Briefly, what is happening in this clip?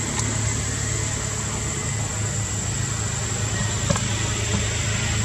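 Outdoor ambience: a steady high-pitched insect drone.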